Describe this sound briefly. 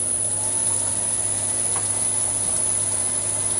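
Chinese mini lathe starting up and running steadily with a high motor whine, its chuck spinning an HSS slitting saw.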